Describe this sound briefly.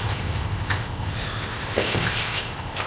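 Hands working pliers on a mock IED's wires and handling gear on a desk: scattered small clicks, taps and rustles over a low steady hum.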